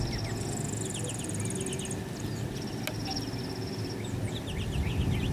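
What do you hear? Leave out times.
Small ground-feeding songbirds, juncos and finches, calling with scattered short chips and twitters.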